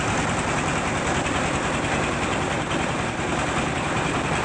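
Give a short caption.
Engine-driven mobile rice mill running steadily while it husks paddy fed from its hopper.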